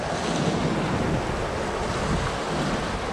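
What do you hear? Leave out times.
Choppy sea washing and splashing against shore rocks, with wind buffeting the microphone in a steady low rumble.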